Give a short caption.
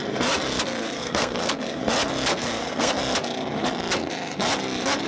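Sports-car engines revved hard over and over.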